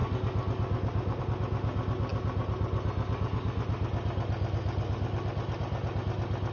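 Single-cylinder motorcycle engine idling with a steady, even beat.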